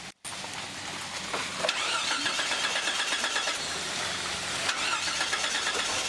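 Jeep Wrangler JK Unlimited's engine running and revving as the Jeep crawls over rocks and mud, louder from about one and a half seconds in.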